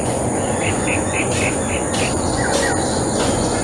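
Outdoor background ambience: a steady high-pitched insect drone, with a quick run of short bird chirps about a second in and a couple more near the end.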